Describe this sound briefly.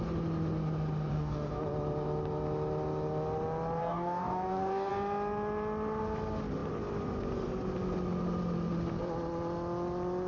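Kawasaki Z900's inline-four engine through a loud full-system exhaust, revving up through the gears: the pitch climbs several times and drops sharply at each shift, between stretches of steady cruising.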